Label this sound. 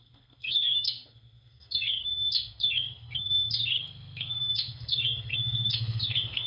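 prinia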